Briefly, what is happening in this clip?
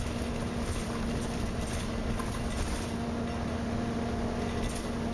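Orion V transit bus's Detroit Diesel Series 50 engine with its Allison B400R automatic transmission, heard from inside the passenger cabin.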